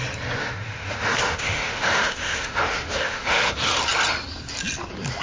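Quick, heavy breathing: short sharp breaths in and out, about one every two thirds of a second.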